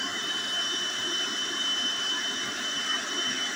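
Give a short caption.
Bissell SpotClean portable carpet cleaner running, its motor giving a steady high-pitched whine under the noise of suction through the hand tool as it is worked over carpet.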